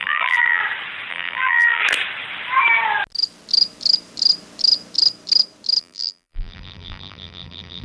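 Domestic cat meowing three times, with a sharp click just after the second meow. Then a run of high-pitched chirps, about three a second, gives way to a faster, even pulsing of high chirps, about six a second.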